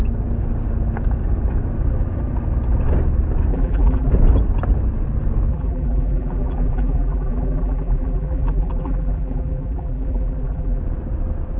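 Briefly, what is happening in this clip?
Jeep Wrangler engine running at low speed as it crawls up a rough dirt trail, a steady low rumble heard from inside the cab.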